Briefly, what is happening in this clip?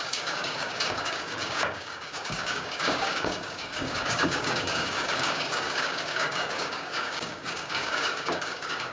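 Heavy rain falling on the roof of a wooden goat shed, heard from inside as a steady, dense patter.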